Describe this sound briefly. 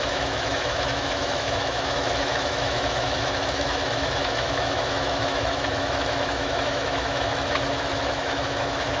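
Case IH 2388 combine harvesting corn, heard in the cab: a loud, steady engine and threshing drone.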